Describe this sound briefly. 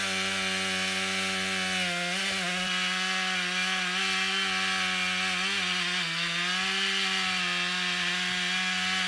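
Two-stroke chainsaw at full throttle cutting through a log.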